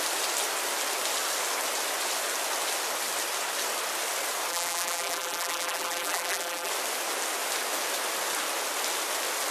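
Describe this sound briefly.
Heavy rain falling steadily: a dense, even hiss of countless drops with fine patter, unchanging throughout.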